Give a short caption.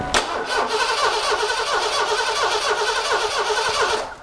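Starter cranking the 1987 Ford F-150's V8 with the coil wire off, so it turns over without firing, for a compression test on a misfiring cylinder. A sharp click as the starter engages.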